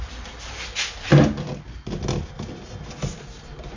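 Plastic handling knocks of a large cooler and a plexiglass panel being fitted into it: a few light taps and clunks, with one louder thud about a second in.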